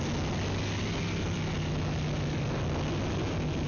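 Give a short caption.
GMC Yukon's V8 engine revving hard as the SUV churns through deep mud.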